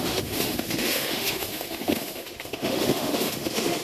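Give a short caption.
Snowboard carving down a packed-snow slope: the board's base and edges scrape and hiss over firm snow, swelling and fading with each turn.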